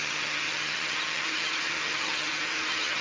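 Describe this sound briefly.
Handheld power grinder running steadily as it grinds down the horn of a cow's claw during hoof trimming.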